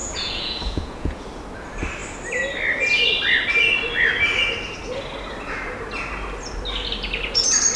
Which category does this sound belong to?
Soundscapes > Nature